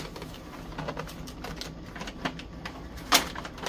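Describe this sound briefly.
Corrugated cardboard box being handled: a run of irregular scrapes and clicks as its lid flap is folded and pressed into place.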